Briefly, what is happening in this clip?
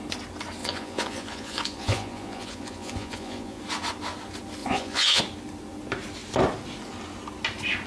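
A small paperboard product box being opened by gloved hands.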